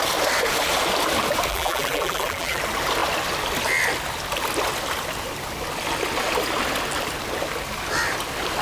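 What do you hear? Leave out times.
Small waves washing against shoreline rocks, a steady moderate rush, with a few short faint bird calls.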